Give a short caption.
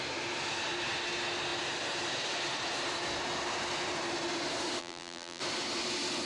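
Boeing 787 airliner's jet engines at taxi power as it taxis on the runway, a steady whine.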